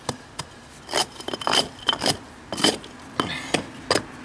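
Flat metal blade scraping and tapping as loose blacktop is packed into the joint at the base of a concrete-block wall: a dozen or so quick, irregular strokes with a light metallic ring.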